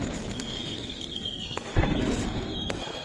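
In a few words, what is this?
fireworks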